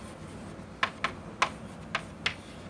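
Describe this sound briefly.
Chalk writing on a chalkboard: irregular sharp taps as strokes land, often in quick clusters.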